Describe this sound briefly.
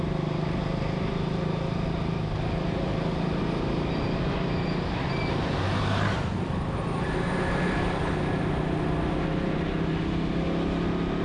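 Motorcycle engine running at riding speed over road and wind noise.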